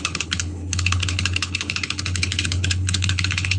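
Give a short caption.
Keys of an IBM Model F XT buckling-spring keyboard pressed in quick succession, a dense stream of sharp clicks as each key is tested.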